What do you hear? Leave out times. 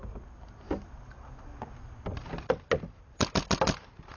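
Paintball markers firing: sharp pops, mostly in quick strings of three to five shots.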